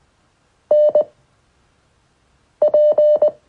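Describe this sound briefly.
Morse code practice tones.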